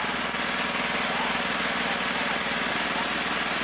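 An engine running steadily and close, loud, with a fast even pulse and a hiss over it.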